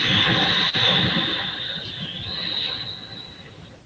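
A faint, long deep breath in, drawn in close to the microphone, that stops about three and a half seconds in.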